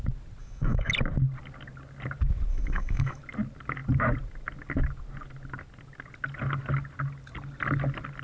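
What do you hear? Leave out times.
Kayak paddling heard from a camera on the hull.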